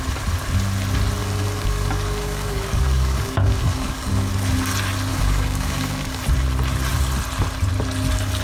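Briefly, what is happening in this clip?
Butter chicken gravy and chicken pieces sizzling in a nonstick frying pan while a wooden spatula scrapes the sauce out of a bowl and stirs it, with scattered light taps of the spatula throughout.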